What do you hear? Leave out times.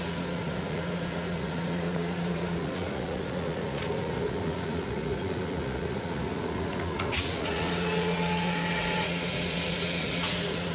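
Steady low hum of an M7 commuter railcar's equipment heard inside its restroom.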